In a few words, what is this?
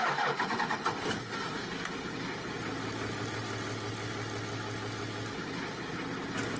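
diesel engine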